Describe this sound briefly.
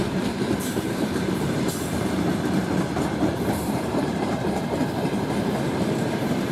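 Freight wagons rolling past at speed: a steady loud rumble of steel wheels on rails, with scattered clicks. The wagons are open gondolas and dump wagons loaded with crushed stone.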